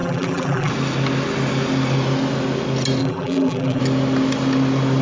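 A steady machine hum, a low drone with a few overtones that pulses slightly. Over it come a sharp click about two and a half seconds in and a few faint ticks as a measuring gauge and tools are handled on a steel clutch pack.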